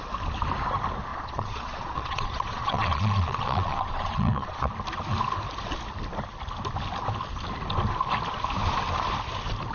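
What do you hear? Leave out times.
Water splashing and lapping against the bow of a sea kayak moving through choppy water, with many small irregular slaps. Wind rumbles steadily on the microphone underneath.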